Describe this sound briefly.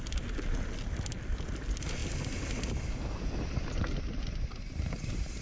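Wind buffeting the microphone over the steady rumble of mountain-bike tyres on a rough dirt trail, with frequent knocks and rattles from the bike over bumps.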